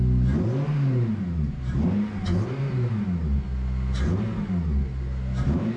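Honda Civic FN2 Type R's 2.0-litre four-cylinder engine revved repeatedly from idle. Each blip rises and falls back within about a second, several times in a row.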